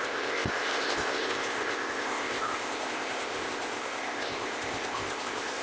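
A pot of fish stew cooking on an induction stove: a steady hiss with a faint steady hum. One sharp click about half a second in.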